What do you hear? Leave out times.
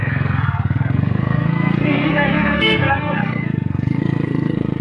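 A performer's voice through a stage loudspeaker, loud, over a steady low buzz.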